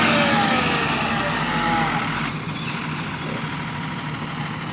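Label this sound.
dump truck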